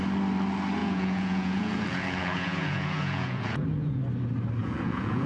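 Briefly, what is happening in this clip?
Rally sprint cars driven hard through corners one after another: first a Subaru Impreza, later BMW 3 Series cars. Their engines rev high and drop again and again with gear changes and braking, with tyre squeal in the corners.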